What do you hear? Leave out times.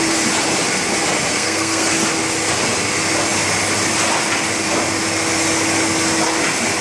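Stahl BL 200 hardcover book-block line running in production: steady mechanical machine noise with a low hum and a tone that comes and goes.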